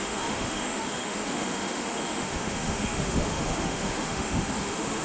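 Floodwater rushing down a street in a fast torrent: a steady, even rush of water, with wind buffeting the microphone from about the middle on.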